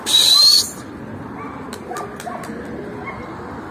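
Pigeons cooing faintly. About half a second in comes one loud, short, breathy whistle that rises in pitch, and a few light clicks follow.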